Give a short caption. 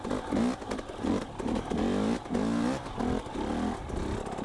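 KTM enduro dirt bike engine being ridden along tight single track, revving up and falling back over and over as the throttle is opened and rolled off, with brief drops in level.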